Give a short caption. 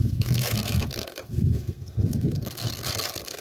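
Dry spaghetti snapping as a bundle is broken into pieces and pressed down into a steel pot with a metal spatula: irregular sharp cracks, some in quick clusters.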